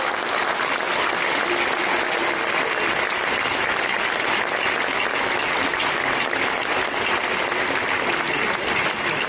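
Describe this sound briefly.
Audience applauding.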